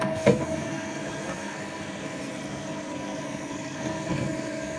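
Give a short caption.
Hydraulic tube chamfering machine running: a steady motor and pump hum with a hiss, broken by a few sharp knocks of the machine's working strokes.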